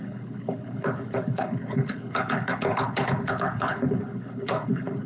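Soft fluffy, jiggly slime being squished and poked by hand, giving an irregular run of crisp pops and clicks that start about half a second in and come thickest in the middle.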